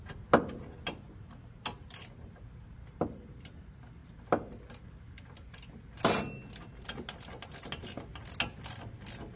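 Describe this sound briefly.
Ratchet wrench clicking in short irregular runs while tightening the front caster wheel bolt of a zero-turn mower, with a couple of sharp ringing metal clinks from tools.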